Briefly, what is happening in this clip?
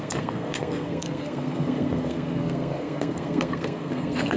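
Plastic snack wrapper crinkling and rustling in the hands, in scattered bursts of sharp crackles.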